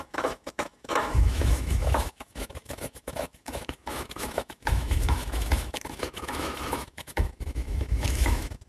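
A long bolt being tightened by hand down through a plastic air filter cover on a Briggs and Stratton lawnmower engine: irregular small clicks and scraping of the tool and plastic, with a few dull low rumbles of handling.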